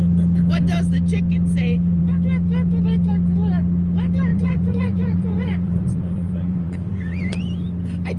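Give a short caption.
Steady low hum of a moving car heard from inside the cabin, with talking over it at times.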